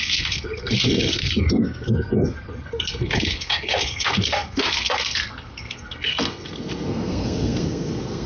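Vehicle bumping along a rough dirt track, with irregular knocks and rattles. About six and a half seconds in, these give way to a steady rush of surf breaking on rocks.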